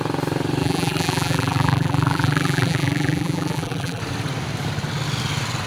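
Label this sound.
vehicle engine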